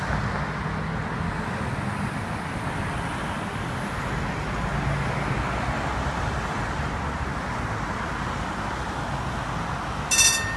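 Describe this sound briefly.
Steady rush of road traffic from cars passing on the adjacent road, with a low hum underneath.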